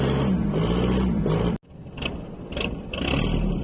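Boat engine running with a steady low hum that cuts off abruptly a little under two seconds in. A quieter hiss with a few short knocks follows.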